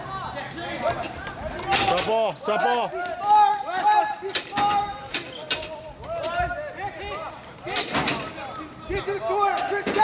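Overlapping shouts and calls from box lacrosse players and onlookers, with sharp knocks about one and a half seconds in and again around seven and a half seconds in.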